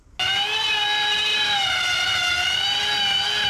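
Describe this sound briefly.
Scratchy clicks and scrapes of a pointed hand tool picking at a rotten wooden seam.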